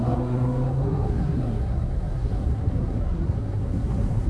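Motorcycle engine pulling up through the revs on the move, its pitch rising steadily until a gear change about a second in, then a steady rush of wind and road noise at cruising speed with the engine running underneath.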